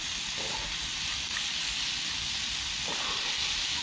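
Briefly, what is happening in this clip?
Bacon and mushrooms sizzling as they fry in a non-stick pan over a gas camping stove.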